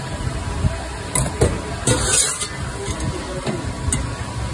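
Street-food stall background: a steady low traffic rumble, with a few sharp clinks of steel utensils and a short clatter about two seconds in.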